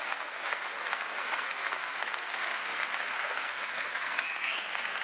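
Spectators applauding steadily, clapping in a match-winning point.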